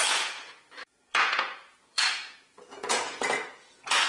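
Metal parts clacking onto a table saw's metal table top during a blade change: the spanner, arbor nut and flange being set down. There are four sharp clacks about a second apart, each ringing briefly.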